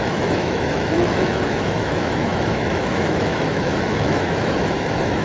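Steady rushing noise of water from the flooding and torrential rain, even and unbroken, with faint voices under it.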